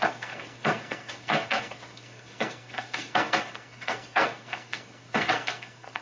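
Small clear plastic packaging being picked up and handled by hand: a string of short, irregular crinkles and clicks.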